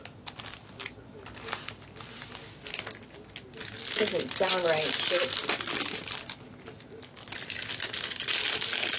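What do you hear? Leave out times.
Foil Panini Select trading-card pack wrappers crinkling and tearing as packs are opened by hand, in a dense run of sharp crackles with a few brief pauses.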